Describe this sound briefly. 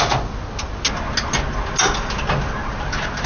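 Hand tools clicking and clinking on metal as the bolts holding a car's front grille are undone, in a quick run of sharp taps.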